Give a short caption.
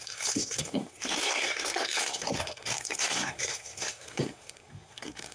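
Thin plastic bag crinkling as hands handle and open it.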